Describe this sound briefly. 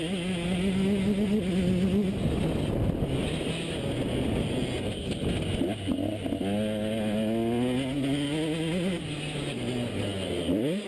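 A 2012 KTM 125 SX's single-cylinder two-stroke motocross engine, heard from on board the bike, revving up and dropping back over and over as the rider accelerates through the gears and shuts off. The throttle is chopped briefly several times.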